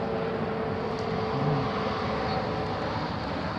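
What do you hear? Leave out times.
A distant engine drone with a low steady hum.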